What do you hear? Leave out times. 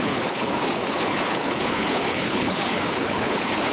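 Tri-Steel felt potato dryer table running loaded: a steady, dense clatter of potatoes rolling and knocking together as they are carried across the table, with scattered small clicks and a faint steady whine from the machine.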